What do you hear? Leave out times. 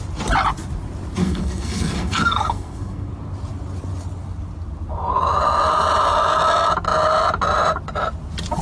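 Backyard hens clucking in short calls.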